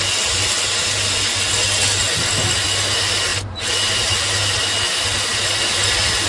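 Power drill running steadily as it drills out a broken exhaust manifold bolt, enlarging the hole with a 5.5 mm bit ready for an extractor. It stops for a moment about halfway through, then runs on.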